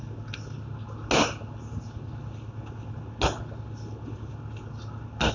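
Ball of bread dough thumped down on a countertop while being kneaded by hand, three sharp thumps about two seconds apart. A faint low hum runs underneath.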